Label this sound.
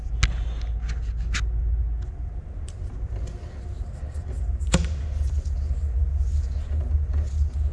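crimping tool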